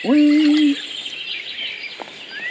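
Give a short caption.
Small birds chirping and calling.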